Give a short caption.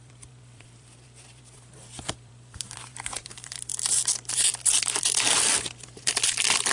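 Hockey card pack wrapper being crinkled and torn open by hand.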